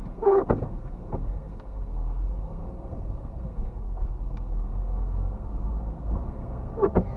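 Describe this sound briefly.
Steady low engine and road rumble inside a moving car's cabin.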